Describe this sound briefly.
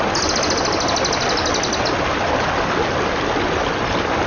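Steady rush of flowing water. Over it.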